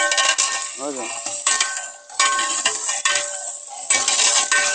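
A long metal ladle scrapes and knocks repeatedly against the inside of a large aluminium deg, and the pot rings with each stroke. Under it runs a steady sizzle of chicken frying.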